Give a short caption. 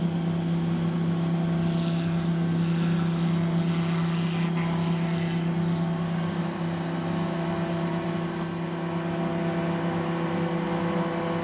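CNC router spindle running steadily with a constant whine, its bit cutting a groove into a wooden door panel.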